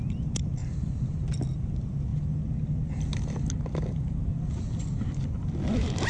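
A steady low rumble, with light metallic clicks and rustles from fishing pliers working a blade-bait lure and hands in a fabric tackle bag; the handling is loudest about five and a half seconds in.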